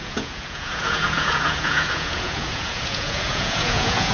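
Battery-powered ride-on train rolling past on pavement: a steady hiss of its wheels on the ground that grows louder about half a second in, with a few light clicks.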